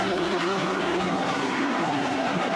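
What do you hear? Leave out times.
Several Lightning Sprint mini sprint car engines running together on a dirt oval, their pitches rising and falling and overlapping as the cars lap.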